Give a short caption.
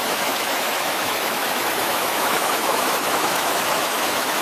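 Muddy brown floodwater rushing over loose stones down a lane that has become a torrent: a steady, even rush of water with no let-up.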